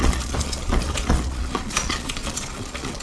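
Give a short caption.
Small irregular clicks and scrapes as the side-mount thumbscrews of a Blue Yeti microphone are twisted loose by hand. Fingers handle the metal microphone body over a low rumble.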